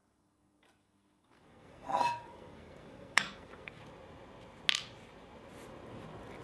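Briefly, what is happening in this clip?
Power hammer forging a glowing steel bar.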